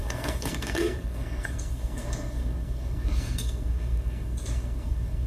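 A few light clicks and taps of a spoon and a small glass bottle being handled over a pressure cooker, over a faint steady hum. The loudest tap comes about a second in.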